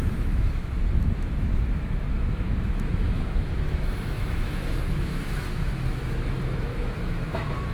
Songjiang Rd., Zhongshan Dist. - soundwalk
Walking in the small streets, Traffic Sound, Binaural recordings, Zoom H4n+ Soundman OKM II